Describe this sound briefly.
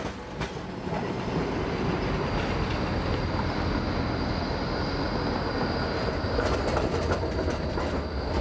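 Electric street trams rolling through the intersection.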